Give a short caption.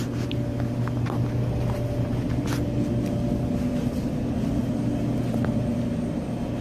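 Steady low hum of several held tones.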